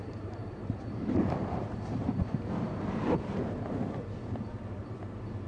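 Indoor shop ambience: a steady low hum, with a couple of seconds of indistinct rustling and light knocks in the middle.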